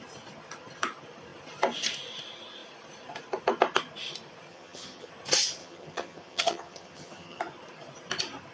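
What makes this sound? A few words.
hand plane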